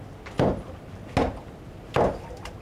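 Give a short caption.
Hand tool striking the base of a brick wall: five hard blows, each ringing briefly.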